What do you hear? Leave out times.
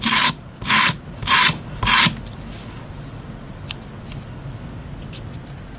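Small piece of black leather rubbed back and forth on sandpaper.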